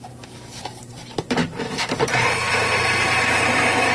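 A few light handling knocks, then about two seconds in a Spellbinders Gemini electric die-cutting machine's motor starts and runs steadily as it feeds the die-and-cardstock sandwich through its rollers.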